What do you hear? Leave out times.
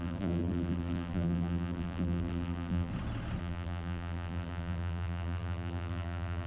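Tata 1618 4x4 tipper's diesel engine idling.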